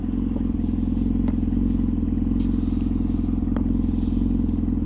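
Sport motorcycle engine idling steadily, with two faint clicks along the way.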